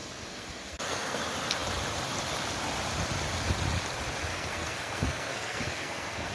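Small mountain brook running over stones, a steady rushing that comes in suddenly about half a second in. A few low thumps sound under it.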